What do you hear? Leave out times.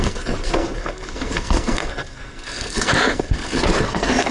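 Mountain bike riding down a rocky trail: irregular knocks and rattles as the tyres and suspension hit stones.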